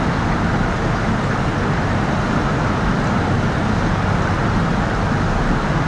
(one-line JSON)
{"title": "Pempelfort, Düsseldorf, Deutschland - Düsseldorf, Münstertherme, swim hall", "date": "2013-01-14 08:30:00", "description": "Inside an old, classical designed public swim hall. The sound of the empty hall ventilation and heating system and the silent gurgle and splishes of the water in the pool.\nIn the distance accents and voices of workers who clean the place.\nThis recording is part of the intermedia sound art exhibition project - sonic states\nsoundmap nrw -topographic field recordings, social ambiences and art places", "latitude": "51.24", "longitude": "6.78", "altitude": "43", "timezone": "Europe/Berlin"}